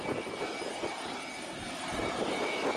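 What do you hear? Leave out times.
Air Tractor AT-802's PT6A turboprop engine running at low power while the plane taxis.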